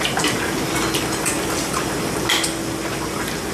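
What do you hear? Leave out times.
Eating utensils clinking against bowls and the hot pot: scattered light clicks, about a dozen, over a steady hiss.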